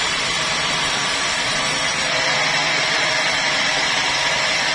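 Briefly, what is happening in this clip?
A sawmill saw running steadily and ripping red meranti timber lengthwise: a constant dense cutting and machine noise.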